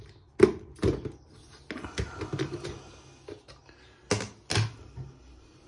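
Clear plastic enclosure's snap-on lid being unclipped and lifted off, giving a series of sharp plastic clicks and knocks at irregular intervals with light handling rustle between them. The loudest clicks come about half a second in and again around four seconds in.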